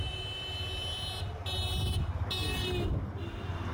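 A vehicle horn sounding in about four separate blasts of differing length, over a low engine rumble of road traffic.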